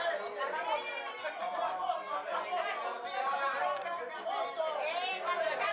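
Chatter of many people talking over one another, several voices overlapping without a break.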